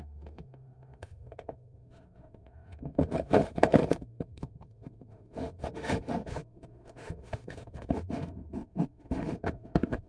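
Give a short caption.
A cardboard toy box being handled and opened by hand.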